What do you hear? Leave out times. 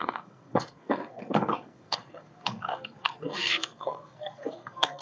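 Close-miked chewing of chatpate, a spiced puffed-rice snack: irregular crunches and mouth smacks.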